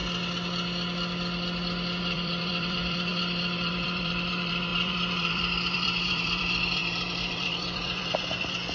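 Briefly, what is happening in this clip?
DCC sound decoder in an HO-scale Walthers Proto EMD GP7 model locomotive playing a steady diesel engine hum through its small onboard speaker.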